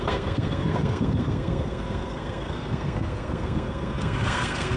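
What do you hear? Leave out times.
Sailboat's engine running steadily as the boat motors along, under a low, uneven rumble.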